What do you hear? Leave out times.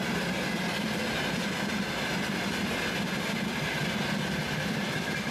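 Freight train of rail tank cars passing: steady, loud wheel-on-rail noise with a steady high-pitched ring running through it.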